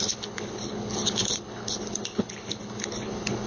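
Small plastic toy capsule handled and twisted shut between the fingers: a scatter of light, sharp plastic clicks and ticks.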